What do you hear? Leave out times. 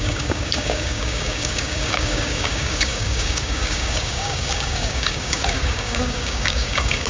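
Roasted whole chicken being torn apart by hand and chewed: irregular crisp clicks and crackles of skin and meat tearing and crunching, with a faint insect buzz underneath.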